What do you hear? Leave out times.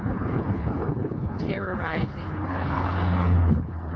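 Wind buffeting the microphone over passing highway traffic.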